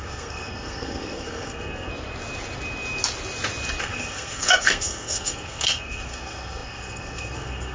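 Disposable gloves being pulled onto the hands, with a handful of short sharp snaps about two and a half to five and a half seconds in, the last the loudest, over a low steady rumble.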